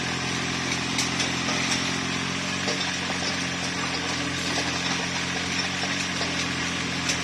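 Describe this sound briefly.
Mini excavator's diesel engine running steadily, with a constant hiss over it.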